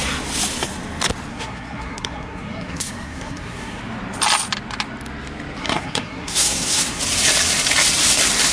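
Small clicks and knocks of things being handled inside a car, then a plastic shopping bag rustling for about two seconds near the end as it is set down on the seat.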